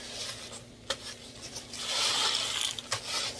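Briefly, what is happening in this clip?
Soapy sponge loaded with laundry-detergent paste squeezed and worked in gloved hands over a tub of suds.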